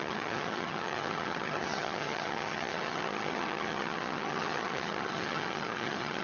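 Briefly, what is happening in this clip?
Steady road noise of a moving car on the highway: a constant engine drone over tyre rumble on pavement.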